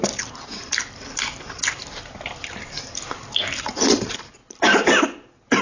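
Close-miked eating of sauce-coated boiled eggs: wet chewing with sharp lip smacks and clicks. There are a couple of longer breathy mouth sounds about four and five seconds in.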